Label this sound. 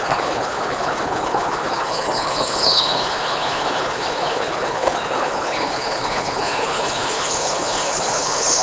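songbird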